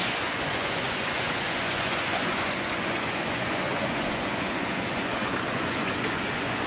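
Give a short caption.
Fast-flowing mountain stream rushing through rapids over boulders: a loud, steady rush of water.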